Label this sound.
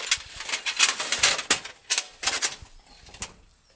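fire pit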